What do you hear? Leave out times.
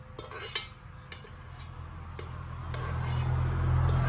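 Metal clinks and scraping from a stainless steel pot as dog food is scooped out of it into a bowl.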